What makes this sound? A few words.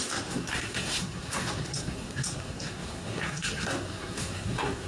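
dog footsteps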